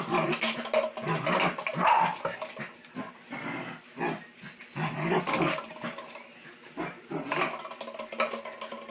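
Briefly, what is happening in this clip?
A puppy playing, with play growls and short barks among scattered clicks and taps.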